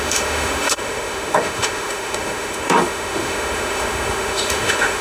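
Knocks from fishing gear being handled in a small boat: a few light clicks, then one sharp, loud knock about two and a half seconds in, over a faint steady hum.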